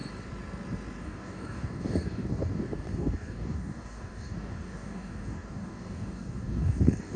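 New Holland 7740 tractor engine running steadily under load as it pulls a four-furrow plough, heard from a distance, with an uneven low rumble that swells about one and a half seconds in and again near the end.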